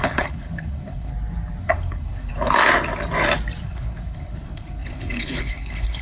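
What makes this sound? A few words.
water splashing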